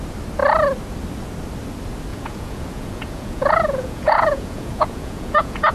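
Turkey calls: three short yelping notes, then four quick, sharp clucks near the end.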